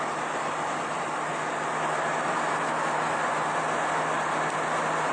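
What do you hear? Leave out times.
Steady cabin noise of an Airbus A320 in flight, powered by IAE V2527-A5 engines, heard from a window seat: an even rush of air with a steady low hum underneath.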